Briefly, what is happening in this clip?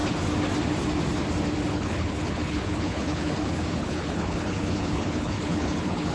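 KBA Rapida 105 nine-colour sheetfed offset press running, a steady, dense mechanical noise with a constant hum.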